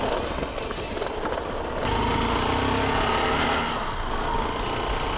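Honda SP 125's single-cylinder engine running as the motorcycle is ridden along a dirt track, with rumbling wind and road noise. The engine and road sound grow fuller about two seconds in.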